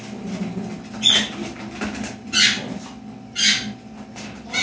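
An animal giving four short, high-pitched calls about a second apart, over a faint steady hum.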